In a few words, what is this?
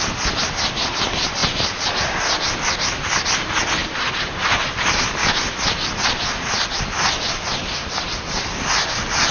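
writing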